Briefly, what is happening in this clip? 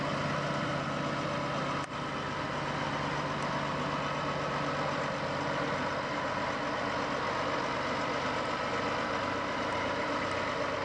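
Peterbilt semi truck's diesel engine idling steadily.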